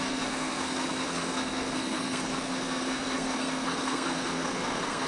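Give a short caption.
Sinotruk Howo Max tractor head's diesel engine idling steadily, heard from inside the cab as an even hum.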